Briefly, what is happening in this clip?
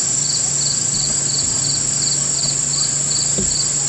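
Outdoor insect chorus: a steady high-pitched drone.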